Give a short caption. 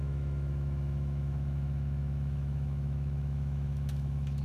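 A compact excavator's diesel engine and hydraulic flail mower running with a steady drone.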